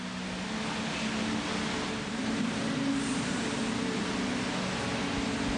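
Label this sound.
barbell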